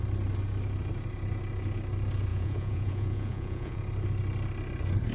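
Boat engine running steadily, heard aboard: a low drone with thin steady tones above it, whose note shifts about five seconds in.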